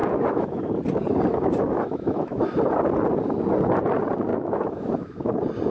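Wind buffeting the camera's microphone: a loud, uneven rushing noise that rises and falls.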